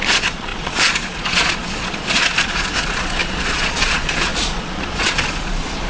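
Irregular crackling and rustling handling noises, many short sharp clicks, over the steady low hum of the car's idling engine.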